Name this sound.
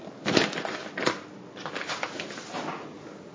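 glass jar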